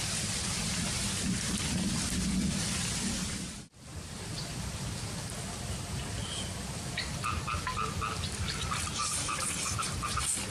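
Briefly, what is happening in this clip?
Metal ladle scraping and knocking against a steel wok.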